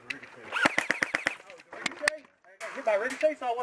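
Airsoft rifle firing a quick burst of about six shots about a second in, then two more single shots around two seconds.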